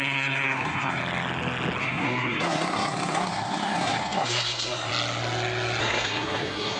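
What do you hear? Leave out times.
Piston engines and propellers of small aerobatic aeroplanes droning loudly.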